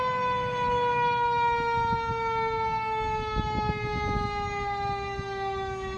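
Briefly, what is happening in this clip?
A mechanical siren winding down, its pitch falling slowly and steadily the whole time.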